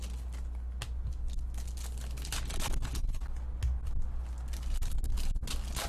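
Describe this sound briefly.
Foil wrappers of Panini Optic baseball card packs crinkling and tearing as cards are pulled and handled: irregular crackling over a steady low hum.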